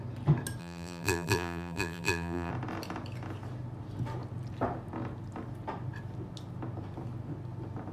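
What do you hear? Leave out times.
Metal spoons clinking and scraping against a glazed ceramic couscous platter as food is scooped up: scattered clinks.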